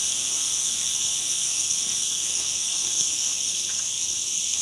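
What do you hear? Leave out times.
Steady, unbroken high-pitched insect chorus droning throughout, with a few faint soft knocks.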